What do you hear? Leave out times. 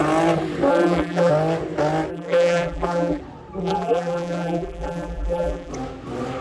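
A car doing donuts, its tyres squealing and skidding on the pavement. The engine revs up and down again and again.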